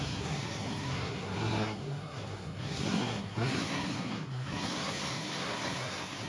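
Two monster truck engines revving hard as the trucks race side by side. The engine pitch swoops up and down several times, with the strongest revs about one and a half seconds in and again around the middle.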